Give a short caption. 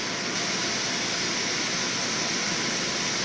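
Electric blower fan of an inflatable bounce slide running continuously, a steady, unchanging rush of air.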